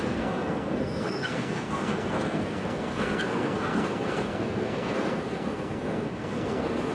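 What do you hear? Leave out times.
Freight train of loaded flatcars rolling steadily past close by: continuous wheel-on-rail rumble with clicks of wheels over rail joints.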